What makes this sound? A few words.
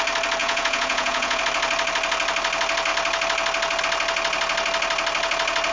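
diesel engine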